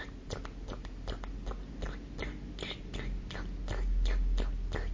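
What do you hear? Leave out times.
A cat licking and lapping syrup from the tip of an oral syringe.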